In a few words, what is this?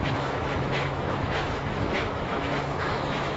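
footsteps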